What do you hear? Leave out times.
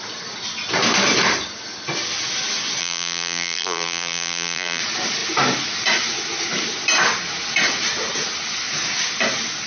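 Cookware clatter: a wooden spatula knocking and scraping in a stone-coated frying pan as vegetables are stirred, with a glass lid handled.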